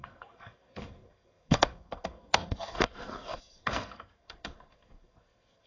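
Off-microphone handling noise: a few sharp knocks and thuds, the loudest about one and a half and two and a half seconds in, with rustling and shuffling between them, as objects are picked up and moved about.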